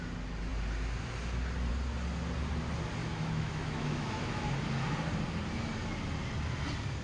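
Road traffic passing close by, with a heavy vehicle's low engine rumble. It swells about half a second in and eases off slightly near the end.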